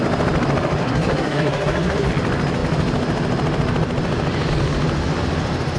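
Light helicopter touching down and sitting on its skids with the main rotor still turning, a steady rapid rotor chop over engine noise that eases slightly towards the end.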